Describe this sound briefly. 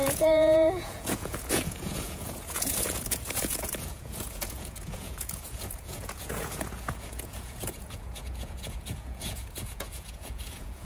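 Gloved hand wiping and scraping snow off a car window.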